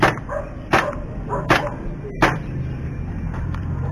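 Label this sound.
airsoft pistol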